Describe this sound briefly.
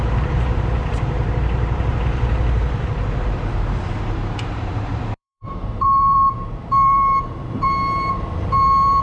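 Fire truck's diesel engine idling.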